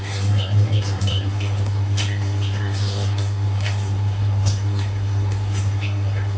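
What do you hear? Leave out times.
Close-mic eating sounds: wet chewing and lip smacks with scattered small clicks of a metal spoon and fork, over a steady low hum.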